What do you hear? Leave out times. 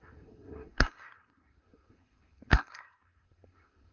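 Pistol fired one shot at a time.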